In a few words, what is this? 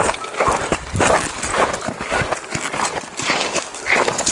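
footsteps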